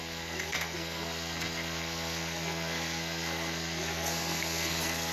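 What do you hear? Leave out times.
Steady electric hum of a portable milking machine's vacuum pump running, with a few scattered clicks and knocks.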